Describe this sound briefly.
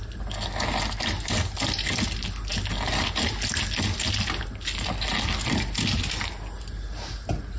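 Orange halves twisted and pressed down on a plastic hand citrus reamer: irregular scraping and squelching of the fruit against the ridged cone, with a few louder knocks of the plastic juicer.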